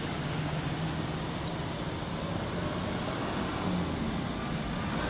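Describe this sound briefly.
Garuda Indonesia Airbus A330's jet engines running at low thrust while it taxis: a steady engine hum and rush.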